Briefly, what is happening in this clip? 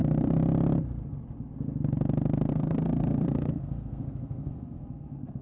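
Kawasaki W650's air-cooled vertical-twin engine running through short Yamato Stainless Cabton mufflers while the motorcycle is ridden. The exhaust note swells loud on the throttle several times and drops back to a quieter run between.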